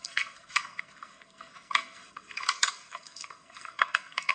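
Irregular light clicks and taps of hard plastic as the chassis of a clockwork toy car is handled and probed with a small metal screwdriver, the strongest taps coming in the middle and about four seconds in.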